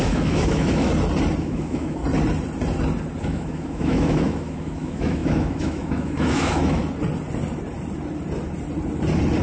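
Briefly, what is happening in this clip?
Car cabin noise while driving: a steady low engine and tyre rumble, with a few brief whooshes of oncoming vehicles passing.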